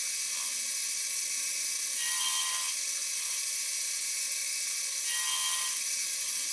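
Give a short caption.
Harbor Freight mini-mill running steadily.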